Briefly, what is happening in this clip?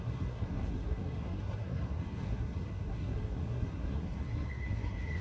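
Small diesel switcher locomotive rumbling steadily as it moves along yard track, growing louder as it comes near.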